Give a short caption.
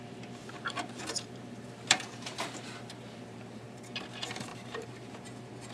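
Scattered clicks, taps and rustling as hands move plastic-sheathed power-supply cables and connectors inside a desktop computer case, and a sharp metal tool clicks against the motherboard's coin-cell battery holder as the battery is pried out.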